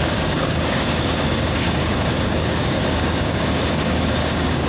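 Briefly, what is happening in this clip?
Light aircraft's piston engine and propeller running steadily on the ground, heard from inside the cockpit.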